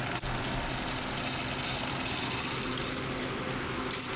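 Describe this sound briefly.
Electric fan running steadily at high speed, with the light ticking and rattling of a plastic Theo Jansen strandbeest model whose propeller turns a small gear reduction and its walking legs.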